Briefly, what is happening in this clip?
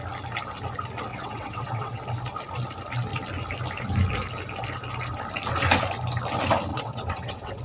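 Thick chicken gravy bubbling as it simmers in a metal pot.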